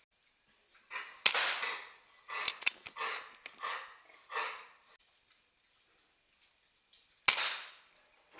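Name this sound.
air rifle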